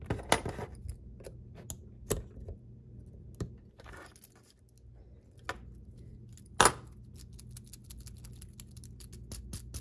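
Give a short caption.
Small plastic and metal clicks and taps as the parts of a model locomotive chassis are handled and pressed back together, a small metal tool working the motor's retaining clip into place.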